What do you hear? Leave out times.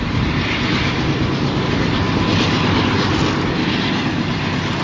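Santa Fe intermodal freight train of trailers on flatcars rolling past: a steady loud rumble with the clatter of wheels over the rail joints.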